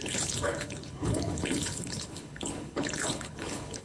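Bare hands squeezing and turning chicken breast pieces in a wet soy-and-calamansi marinade in a glass bowl: irregular soft squelches and slaps. A brief pitched sound comes in near the end.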